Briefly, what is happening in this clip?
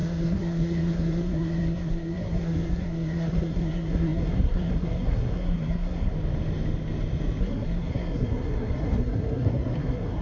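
Steady wind rushing over the microphone of a camera mounted on a hang glider climbing on tow.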